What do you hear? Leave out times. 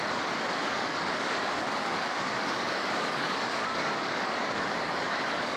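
Ocean surf on a sandy beach: breaking waves and shallow water washing over the sand, a steady, even rush.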